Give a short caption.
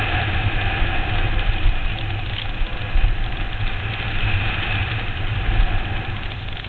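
Wind buffeting the microphone of an onboard camera and the running noise of a downhill mountain bike descending a dirt trail: a constant, gusting low rumble with a hiss over it.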